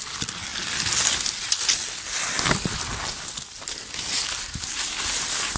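Walking through dense forest undergrowth: leaves and twigs rustling and crunching against the body and underfoot, with scattered small crackles.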